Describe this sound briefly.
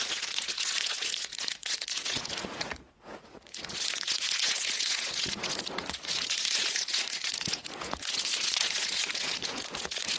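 Foil trading-card pack wrappers crinkling and tearing as packs are ripped open by hand: a dense, steady, crackling rustle.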